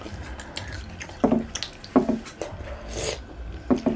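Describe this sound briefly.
Close-miked wet eating sounds: irregular lip smacks, chewing and the squelch of fingers mixing rice and fish curry by hand, heard as scattered short clicks.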